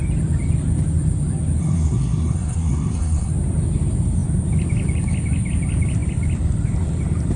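Rural outdoor ambience: a steady low rumble under a constant high drone, with a quick run of about ten short chirps about four and a half seconds in and one sharp click near the end.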